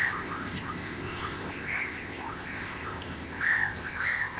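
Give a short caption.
A dense chorus of many birds calling over a low rumble.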